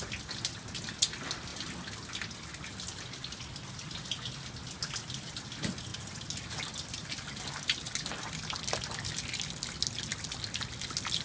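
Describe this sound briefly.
Rain dripping: scattered raindrops tap irregularly throughout, with a few louder single drips, over a low steady rumble.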